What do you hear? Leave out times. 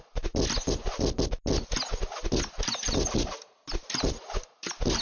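Arrows striking archery targets in quick succession.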